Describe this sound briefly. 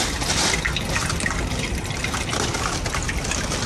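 Water trickling into a rainwater tank through its inlet pipe, with a scatter of separate drips. The pipe feeding it is a downpipe that stays full of water.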